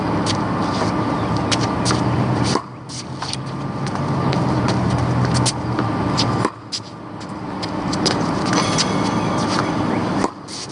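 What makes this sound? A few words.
tennis racket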